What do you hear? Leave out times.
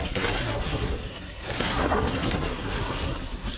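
Wind buffeting the microphone of a mountain bike descending a dirt downhill trail, with the rumble of tyres and a constant clatter of small knocks and rattles from the bike.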